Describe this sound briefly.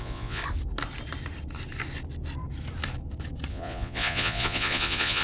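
Phone box packaging being handled: cardboard inserts and paper leaflets rustling and tapping.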